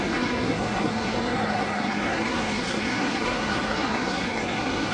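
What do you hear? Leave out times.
Single-engine propeller plane's engine running at a steady drone.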